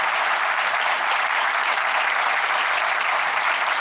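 Audience applauding, a steady dense patter of many hands clapping.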